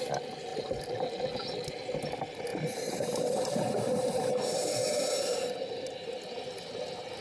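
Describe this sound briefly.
A scuba diver breathing through a regulator underwater.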